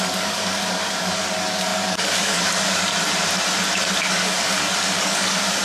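Battered vegetable fritters deep-frying in hot oil in an iron kadai, a steady sizzle with a low steady hum underneath. The sizzle shifts slightly about one and a half seconds in.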